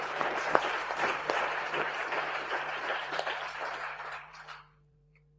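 Audience applauding, dying away and stopping about four and a half seconds in.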